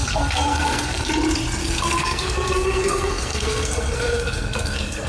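Water poured from a glass jug into a tall, narrow plastic bottle, splashing with a bubbly sound as it fills. A faint tone rises slowly in pitch as the bottle fills.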